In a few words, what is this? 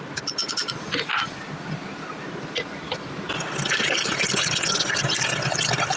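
blender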